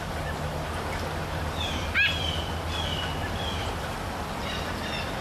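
Songbirds calling over a steady rain hiss: a few short down-slurred chirps, with one louder, harsher call about two seconds in.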